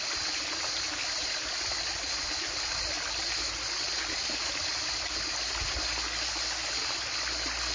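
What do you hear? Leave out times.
Creek water trickling steadily, with crickets chirping throughout.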